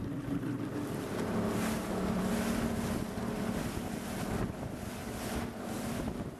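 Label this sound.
motorboat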